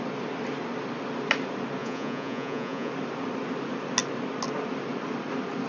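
Steady room hum and hiss, like a fan or air conditioner running, broken by three sharp clicks: one about one and a half seconds in and a quick pair about four seconds in, as a hand handles things at the table.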